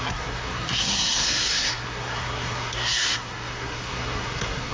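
Ridgid cordless power driver with a socket spinning out the undertray fasteners beneath the front bumper. It runs in two short bursts, the first about a second long and the second shorter, and its whine drops in pitch as each burst stops.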